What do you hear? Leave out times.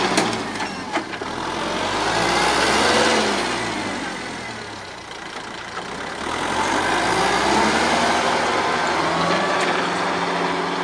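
Kubota L5018 tractor's diesel engine running steadily under load as it drives a rotary tiller through dry field soil.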